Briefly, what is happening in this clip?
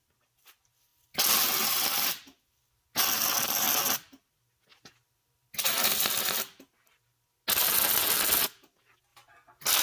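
Electric arc welding steel pipe to steel plate.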